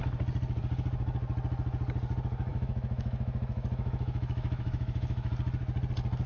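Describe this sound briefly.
KTM 690 Enduro's single-cylinder engine running at a steady speed.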